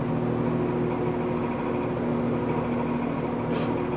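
Steady mechanical hum holding a few constant tones, with a short scrape just under four seconds in.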